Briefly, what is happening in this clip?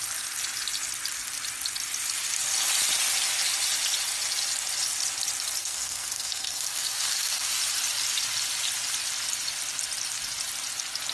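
Tilapia steaks shallow-frying in hot oil in a frying pan: a steady, loud sizzle.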